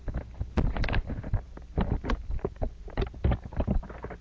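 Handling noise on a webcam microphone as the camera is moved and turned: irregular knocks, bumps and rustling over a low rumble, with the loudest knock about a second in.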